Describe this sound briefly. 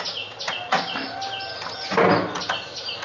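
Small birds chirping in quick, repeated high-pitched series.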